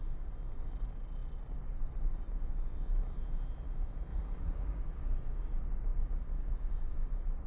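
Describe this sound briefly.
Steady low rumble of a car's engine and tyres heard from inside the cabin while driving along a highway.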